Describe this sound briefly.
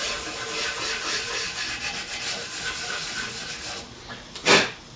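Wooden boxes knocking and scraping on a workbench as they are handled, in scattered separate bumps.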